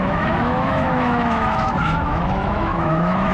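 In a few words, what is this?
drift car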